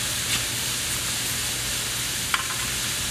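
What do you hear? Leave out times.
Steady hiss of compressed air escaping from an air hose and fitting, with a few sharp metallic clicks and knocks as parts are handled, over a steady low hum.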